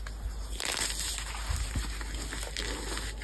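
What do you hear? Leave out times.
Soft gym chalk blocks, dusted with baby powder, being crushed and crumbled between the hands. A scatter of short, sharp crunches with powdery crumbling in between.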